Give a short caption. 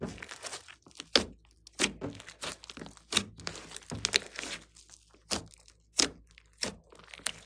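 Glossy slime being stretched and pressed by hand, giving a run of sharp wet pops, clicks and crackles.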